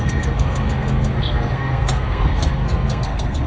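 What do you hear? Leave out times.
Tree squirrel making a long, irregular series of short, sharp chucking clicks while flicking its tail, the scolding alarm calls of an agitated squirrel.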